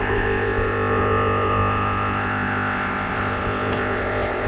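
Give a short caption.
The small electric air pump of an automatic blood pressure monitor inflating the arm cuff.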